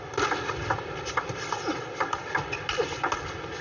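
Table tennis ball clicking off the rackets and the table during a rally: a string of sharp, irregularly spaced ticks, the loudest about half a second in, over a faint steady hum of the hall.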